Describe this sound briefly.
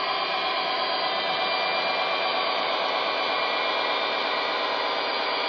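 Model locomotive's DCC sound decoder playing a Class 57 diesel engine sound file (a recorded EMD two-stroke) through small on-board speakers.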